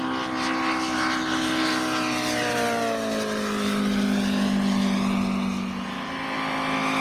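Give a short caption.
Moki radial engines of giant-scale RC P-47 Thunderbolt models flying several passes. The engine note rises in pitch as each pass approaches and drops as it goes by.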